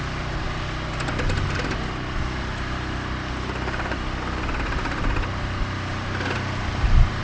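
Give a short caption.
Hobart engine-driven welder-generator running steadily.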